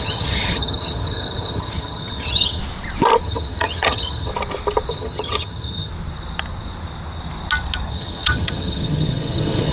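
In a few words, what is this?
insect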